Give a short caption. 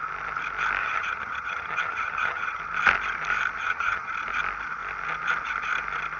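Bicycle riding along a paved path, heard through a bike-mounted camera: a steady rushing road noise with many small rattles and clicks, and two sharper knocks.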